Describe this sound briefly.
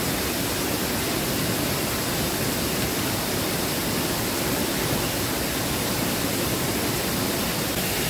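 A waterfall's steady rushing, even and unbroken.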